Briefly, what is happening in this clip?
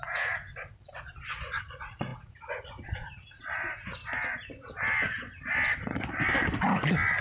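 Crows cawing over and over, short harsh calls following one another throughout.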